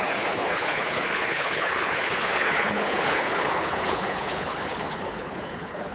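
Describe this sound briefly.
South Western Railway Siemens Desiro electric multiple unit running past at speed, with steady wheel-on-rail noise and rushing air.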